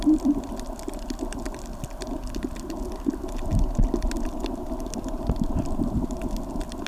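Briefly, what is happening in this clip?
Underwater sound picked up by a camera in a waterproof housing.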